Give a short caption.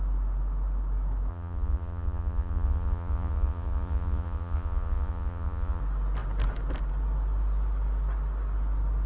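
Convertible car on the road: steady engine and road noise with a heavy low rumble.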